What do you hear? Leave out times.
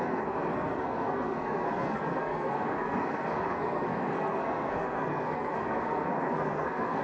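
Shin-Keisei car 252, a nose-suspended-drive electric train, running steadily at speed, heard from the cab: the drone of its traction motors and gears mixed with the noise of its wheels on the rails.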